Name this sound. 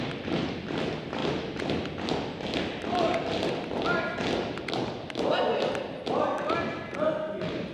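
marching footsteps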